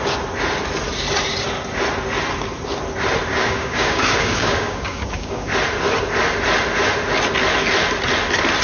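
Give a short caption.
Steel trowel scraping cement mortar against the edges of ceramic wall tiles and the concrete wall, in repeated scraping strokes.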